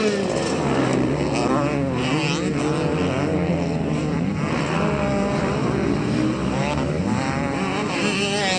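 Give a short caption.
Several motocross bike engines running, their pitch rising and falling as throttles are worked.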